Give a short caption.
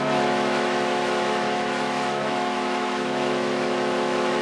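Buffalo Sabres goal horn blaring a loud, steady, many-toned chord without a break, over a constant wash of noise.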